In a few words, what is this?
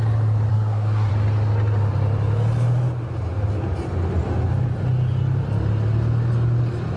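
tank engine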